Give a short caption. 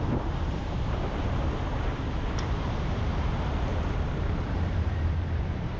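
Steady driving noise of a car on a highway: tyres on the road and wind rumbling on the microphone, with a heavy low rumble.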